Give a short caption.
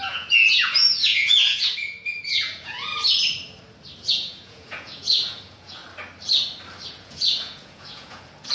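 Chopi blackbirds (Gnorimopsar chopi) singing: a continuous run of short, quick chirping and whistled notes, often overlapping.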